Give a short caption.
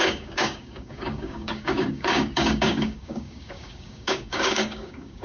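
Clicks, scrapes and knocks as threaded feet are screwed into the base of a stainless steel flat-top griddle while the unit is held tilted and handled.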